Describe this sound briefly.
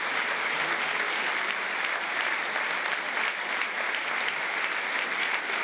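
Large theatre audience applauding steadily: many hands clapping at once at the curtain call.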